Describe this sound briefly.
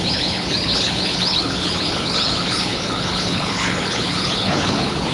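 Many small birds chirping and twittering without a break.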